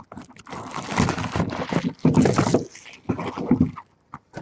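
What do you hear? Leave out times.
Packaging on a box of trading cards being torn and crinkled open by hand.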